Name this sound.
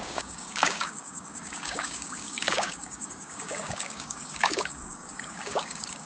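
oars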